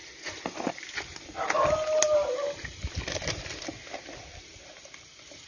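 Scattered clicks and knocks, with one drawn-out animal call of about a second, one and a half seconds in.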